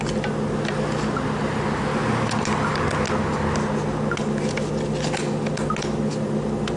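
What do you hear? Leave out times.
Steady low hum of a plugged-in electric guitar amplifier.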